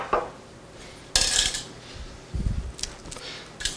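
Metal kitchen tongs and a sheet pan of vegetables being handled: a sharp knock at the start, a short scraping rustle about one and a half seconds in, a dull thump, then a few light clicks.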